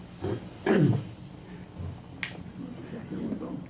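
A man clearing his throat once, loudly, about a second in, then a single sharp click about halfway through.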